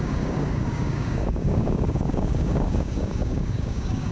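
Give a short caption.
Riding a scooter slowly: wind buffeting the microphone and road rumble.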